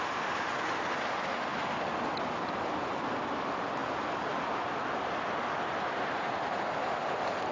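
Steady, even rushing outdoor noise with no distinct events, the kind made by fast-moving floodwater or distant road traffic.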